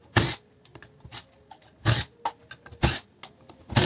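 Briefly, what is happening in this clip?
Small metal parts of an iron's soleplate clinking, knocking and scraping as they are handled and pried apart by hand on a workbench: irregular sharp clicks with quieter gaps between.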